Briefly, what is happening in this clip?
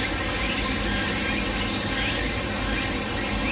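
Cicadas singing: a steady high shrill chorus with a fast, repeating pulsed call over it, including tsukutsukuboshi (Meimuna opalifera), the cicada of late summer.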